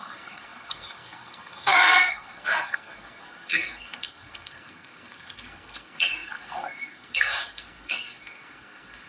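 A metal spatula knocking and scraping against a metal cooking pan of curry: about half a dozen separate clinks spread over several seconds, the loudest about one and a half seconds in.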